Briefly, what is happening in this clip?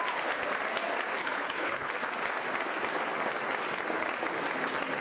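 An audience applauding after a dance performance.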